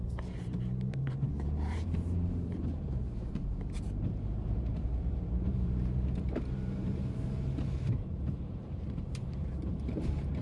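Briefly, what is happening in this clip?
Car heard from inside the cabin while driving on a snow-covered road: a steady low rumble of engine and tyres, the engine note drifting up and down.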